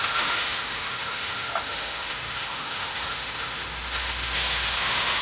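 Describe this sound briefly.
Steak sizzling in a hot frying pan.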